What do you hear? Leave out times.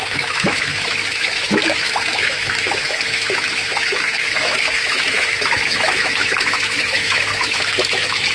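Steady running, trickling water at a carp pond, with scattered small splashes and clicks as the crowded carp break the surface.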